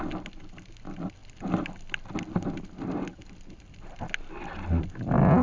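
Muffled underwater sound picked up by an action camera in its waterproof housing, the swish and gurgle of water as the spearfisher swims. It swells and fades irregularly, with a few sharp clicks and the loudest surge near the end.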